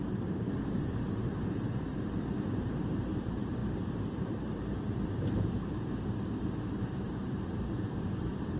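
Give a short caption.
Steady road and engine noise inside a moving car's cabin.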